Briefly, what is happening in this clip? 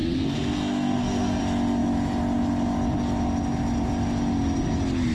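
Turbocharged 5.3-litre LS V8 of a jet boat running hard.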